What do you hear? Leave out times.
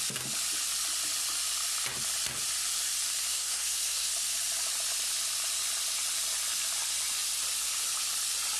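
Stuffed chicken wings deep-frying in a pan of hot oil: a steady sizzle, with a few brief knocks.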